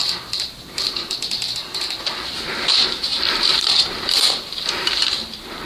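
Gritty crunching and clicking of footsteps on a floor littered with rubble and broken glass, with a few louder crunches around two and a half to four seconds in, over a steady faint high hiss.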